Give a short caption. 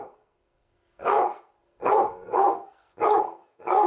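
Basset hound howling: two long, steady howls.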